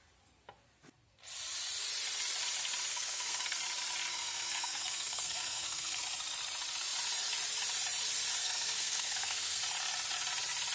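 An electric drill starts about one and a half seconds in, after a couple of faint clicks, and runs steadily while its bit bores into the wall of a flower pot. The motor's pitch sags briefly around six and a half seconds in as the bit takes load, then recovers.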